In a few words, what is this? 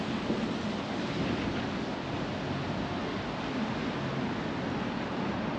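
rain and traffic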